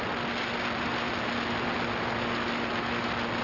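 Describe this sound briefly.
Electric motor and propeller of a Parkzone T-28 Trojan RC model plane humming steadily in flight, under a loud rush of wind across the camera.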